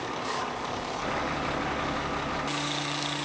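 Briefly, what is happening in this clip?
Steady mechanical running of a diesel semi truck and a fuel-transfer pump as a truck is filled with fuel, heard in short edited pieces.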